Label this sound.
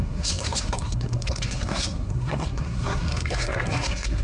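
water splashing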